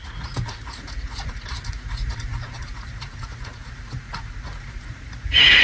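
Light clicks and taps from handling a small transistor radio. About five and a half seconds in, the Gran Prix eight-transistor AM/FM radio's little speaker cuts in loudly on the FM band, playing a broadcast.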